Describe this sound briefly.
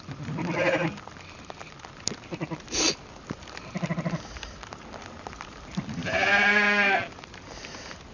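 A ewe bleating near her newborn lamb.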